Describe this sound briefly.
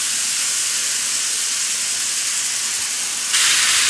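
N-gauge model trains running on their track: a steady hiss from the wheels and small motors.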